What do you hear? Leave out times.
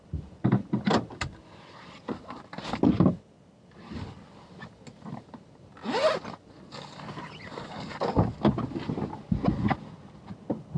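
An insulated food-delivery bag being handled inside a car cabin.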